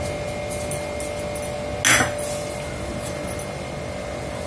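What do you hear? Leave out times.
A wire whisk stirring a flour and semolina batter mix in a stainless steel bowl.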